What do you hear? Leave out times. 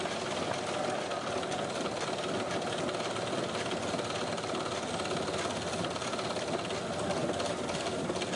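Burrell steam traction engine running under steam with a steady, rapid mechanical beat as it drives a sawmill through a flat belt.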